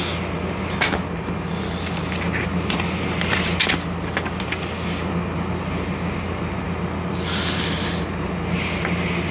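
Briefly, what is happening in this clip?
Paper booklet pages being handled and flipped: scattered sharp clicks and paper taps.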